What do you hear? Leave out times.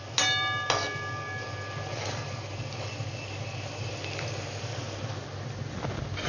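A steel spatula stirring a tomato, onion and carrot mixture in a metal kadai.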